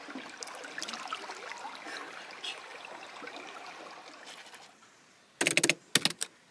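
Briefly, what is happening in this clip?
Shallow stream running and trickling over rocks, heard in a few cut-together stretches that fade to a quieter flow.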